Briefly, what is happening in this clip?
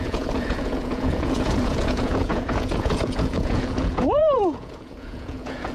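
Mountain bike rolling fast down a dry dirt trail: continuous tyre, trail and wind noise on the bike-mounted microphone.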